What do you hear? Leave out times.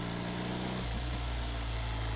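BMW R nineT Scrambler's 1170 cc air/oil-cooled boxer twin pulling under acceleration while riding. The revs climb in repeated sweeps and drop back at each of several gear changes.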